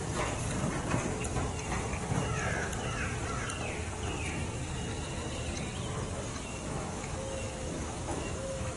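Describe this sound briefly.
Hoofbeats of a ridden horse moving at trot and canter over the soft sand footing of a covered riding arena, with short chirping calls in the background.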